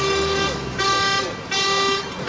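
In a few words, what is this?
vehicle horn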